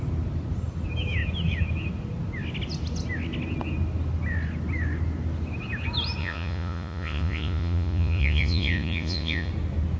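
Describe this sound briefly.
Birds chirping: many short, quick calls in overlapping runs, faint over a low steady background rumble.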